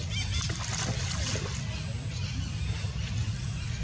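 Water sloshing and lapping as macaques swim through a muddy pond, over a low steady rumble, with scattered faint ticks.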